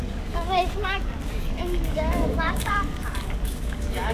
maybachufer, markt, eingang - Landwehrkanal ambience
Saturday early evening at the Landwehrkanal, people passing-by, others gather along the canal, buskers playing, relaxed atmosphere
(log of the live radio aporee stream, iphone 4s, tascam ixj2, primo em172)
Berlin